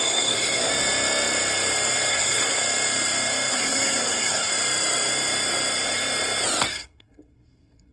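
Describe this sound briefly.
Ingco 400 Nm brushless cordless impact wrench, fitted with a drill bit, boring into concrete.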